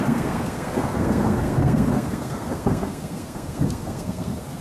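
Thunderstorm: rain falling with rumbling thunder that swells about two seconds in, and a sharp crack near the end.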